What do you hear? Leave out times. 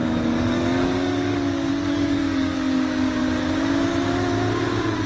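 Brushless motors and 5-inch propellers of an FPV racing quadcopter (Brotherhobby Returner R5 motors, HQProp 5" props) whining, heard through the onboard camera's microphone.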